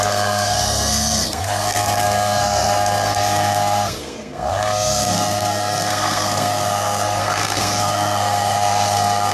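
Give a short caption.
Small two-stroke power-tool engine running steadily at high revs, its pitch dipping sharply and recovering a few times as it bogs under load.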